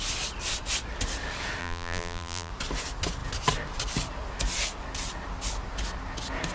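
Paint brush scrubbing paint onto wooden deck boards in short, irregular strokes, several a second, as bare spots are touched up.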